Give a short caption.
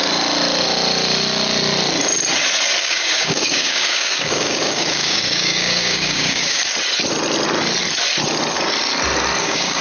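A 15 kg corded electric demolition hammer chiselling into a very hard concrete screed floor.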